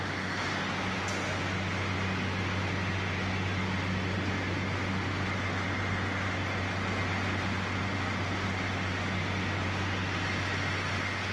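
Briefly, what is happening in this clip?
Peanut cleaning line running: motors, fan and vibrating screens make a loud, steady mechanical hum under an even rushing noise.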